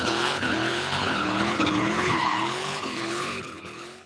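Car doing donuts: tyres squealing steadily over an engine revving up and down in quick pulses, fading out near the end.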